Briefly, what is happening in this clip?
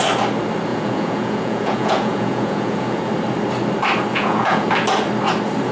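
Metal Allen keys and hand tools clinking and knocking as they are handled in a tool tray: a handful of separate sharp clicks.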